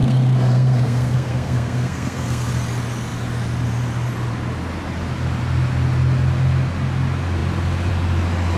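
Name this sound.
car engine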